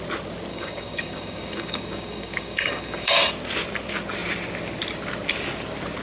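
Soft, close chewing of loaded fries, with one sharp clink of a metal fork against the plate a little over three seconds in, just after a smaller tap.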